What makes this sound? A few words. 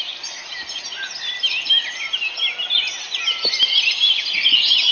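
bird chorus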